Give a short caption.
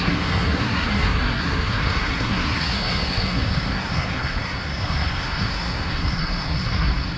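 A train passing at close range.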